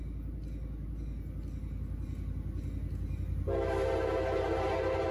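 EMD F40PH-2 locomotive's diesel engine rumbling as it approaches under power, growing slowly louder. A little under four seconds in, its Nathan K5LA air horn sounds one blast of about two seconds.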